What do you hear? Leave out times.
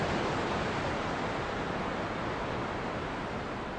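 Ocean surf.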